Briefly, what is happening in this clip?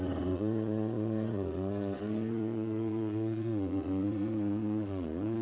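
Dirt bike engine under throttle as the bike is ridden through shallow water and up onto the sand.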